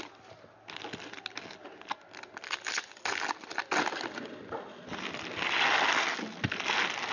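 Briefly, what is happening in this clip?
Foil trading-card pack wrappers being torn open and crinkled in the hands, in repeated short bursts.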